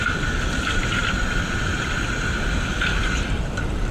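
Kitchen tap running into a stainless steel sink while hands are rinsed under it, a steady splashing hiss that stops near the end.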